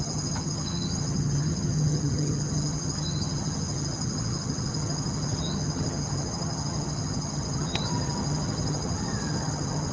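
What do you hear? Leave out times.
Crickets trilling steadily at night.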